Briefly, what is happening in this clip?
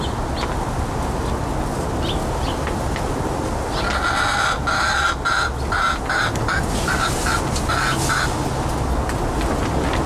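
Egyptian Fayoumi chicken clucking.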